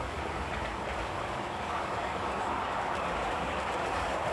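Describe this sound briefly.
Model trains running on the layout track.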